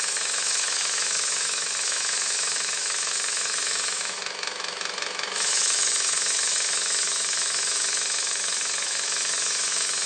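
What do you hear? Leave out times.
Hegner scroll saw running with a strip of sandpaper clamped in place of the blade, a steady reciprocating buzz as the paper sands the inside edge of a plywood cut-out.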